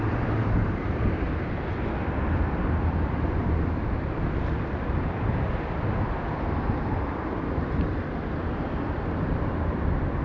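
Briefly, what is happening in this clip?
Steady traffic noise from cars driving along a multi-lane city road, heard from a bicycle riding in the kerb lane, with the low hum of passing engines swelling and fading.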